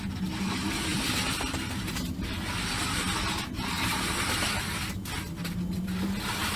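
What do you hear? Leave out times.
Red hand roller bender rolled along the edge of a steel sheet, bending up a flange.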